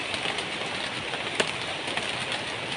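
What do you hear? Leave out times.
Steady heavy rain falling on jungle foliage, a continuous hiss.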